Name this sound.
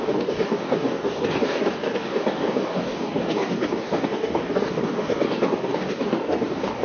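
steam train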